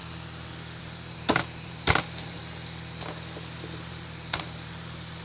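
Homemade slime being squeezed and stretched, giving three short sharp pops, the loudest about one and a half seconds in, over a steady low hum.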